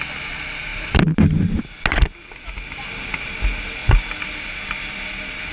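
A chairlift's metal safety bar being pulled down: a loud clank about a second in, a rattle, then a second clank as it comes to rest. Lighter knocks follow, over the steady hum of the lift station's machinery.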